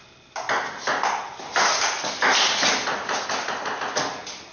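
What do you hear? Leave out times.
Table tennis rally: the ball clicking sharply off the paddles and the table in quick succession.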